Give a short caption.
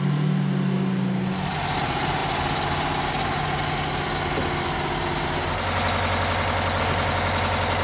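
Oshkosh LVS truck's two-stroke V8 diesel engine running.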